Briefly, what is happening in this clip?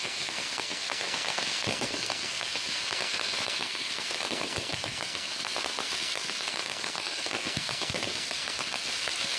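Fireworks display.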